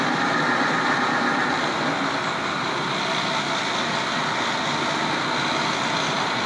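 Power washer running steadily: a continuous engine drone over a hiss, a little quieter from about two seconds in.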